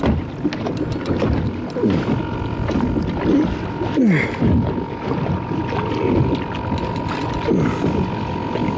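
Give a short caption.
Water sloshing and splashing against a small boat's hull as a hooked nurse shark thrashes at the surface alongside, in uneven surges with a few sharper splashes.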